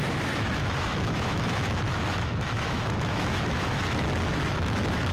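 Hurricane wind blowing hard and buffeting the microphone: a loud, steady rush with no breaks.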